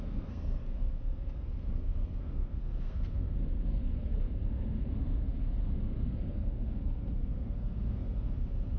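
Car driving on a paved road, heard from inside the cabin: a steady low rumble of tyres and engine.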